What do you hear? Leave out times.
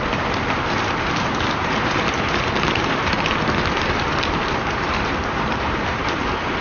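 Calm rain as a faint, steady hiss, with light drops ticking here and there.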